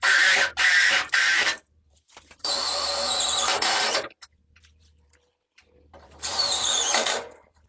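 Cordless drill-driver run against the steel side of a laser cutter's cabinet to fix a bracket: three quick trigger bursts in the first two seconds, then a longer run with a high motor whine, and another short run near the end.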